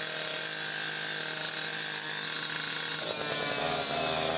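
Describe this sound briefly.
Husqvarna gas-powered cut-off saw's two-stroke engine revving to full throttle as its rescue blade cuts through a metal door frame.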